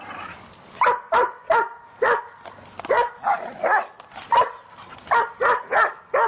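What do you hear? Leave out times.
Dogs barking in play.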